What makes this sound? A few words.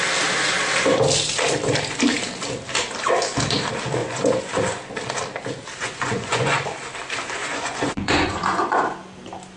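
water tap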